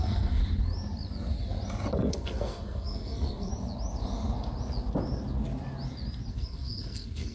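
A bird chirping a quick run of short, arched notes over a steady low rumble. A single thump about two seconds in, and a fainter one about four and a half seconds in.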